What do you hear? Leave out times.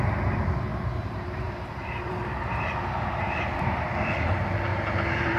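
Steady low outdoor rumble.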